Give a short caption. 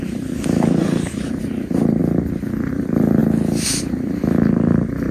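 Orange tabby kitten purring steadily while being stroked, the purr swelling and easing in a regular rhythm with each breath in and out.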